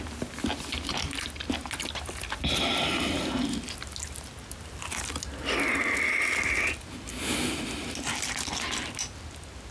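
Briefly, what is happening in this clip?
Close-miked mukbang eating sounds from marinated grilled beef short ribs (LA galbi): scattered clicks and smacks of chewing and biting.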